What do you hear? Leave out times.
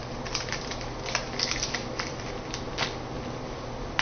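Wrapper of a 2006 Topps Opening Day trading card pack crinkling and crackling as it is opened.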